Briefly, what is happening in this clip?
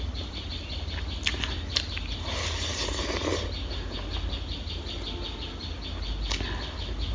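Close-up eating sounds: a hand mixing and squishing rice and chicken gravy on a steel plate.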